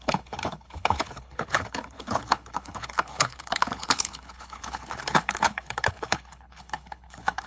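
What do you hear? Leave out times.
Clear plastic blister tray of an action-figure accessory pack being handled and flexed.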